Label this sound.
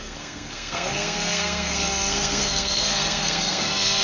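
cut-off saw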